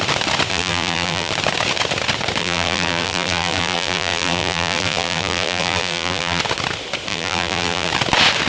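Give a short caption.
Strobing Fountain ground fountain firework burning: a faint hiss.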